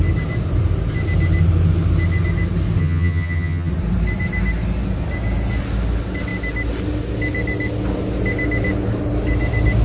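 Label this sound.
car warning chime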